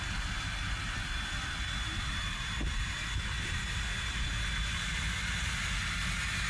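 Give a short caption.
Lifted Ford diesel van's engine idling.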